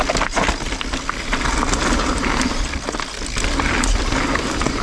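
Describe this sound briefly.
Mountain bike riding down a dirt and stone trail: tyres rolling over the ground and the bike rattling and knocking over bumps and rocks.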